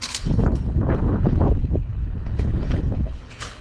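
Handling noise on the camera's microphone as the camera is moved about: a loud, pitchless rustling rumble lasting about three seconds, with a brief sharp hiss just before it starts and another just after it ends.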